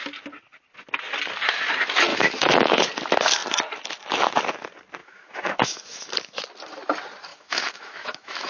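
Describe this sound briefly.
A person crawling over loose stones and rubble: irregular scraping, crunching and rustling, with a couple of sharp knocks.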